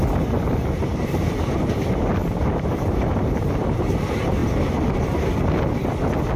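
Steady wind rushing over the microphone on board a moving passenger train, with the train's running noise underneath.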